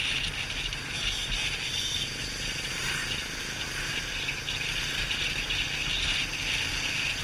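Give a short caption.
Wind rushing over the microphone of a camera mounted on a moving Yamaha Sniper motorcycle, with the steady drone of its engine and the road beneath.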